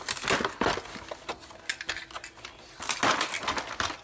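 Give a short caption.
Small plastic toy pieces and their clear plastic packaging being handled: bursts of rapid clicking, rattling and crinkling, in three main bunches.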